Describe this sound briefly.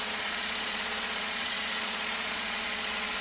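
Handheld electric milk frother running steadily, its coiled wire whisk spinning in a stainless steel bowl of melted shea butter mixture that is being whipped to thicken into lotion.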